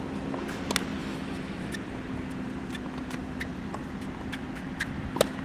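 Tennis racket striking the ball on a serve, a sharp crack about five seconds in, with a fainter hit about half a second in. Under it runs steady outdoor background noise with a low hum.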